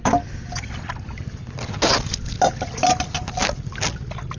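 Water splashing and sloshing in a stainless steel bowl as it is dipped and tipped in shallow water, in a series of irregular splashes. The loudest comes about two seconds in, and a faint metallic ring follows one of the splashes.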